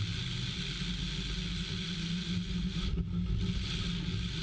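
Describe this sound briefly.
Half-ton pickup demolition-derby truck's engine running hard, heard from inside the stripped cab.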